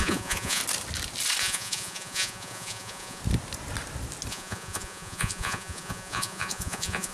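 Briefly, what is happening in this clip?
Scattered clicks and knocks of a grease-caked steel steering knuckle and control arm being turned over and shifted by hand on concrete and gritty ground.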